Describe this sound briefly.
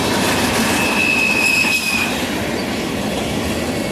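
Freight diesel locomotives passing close under power.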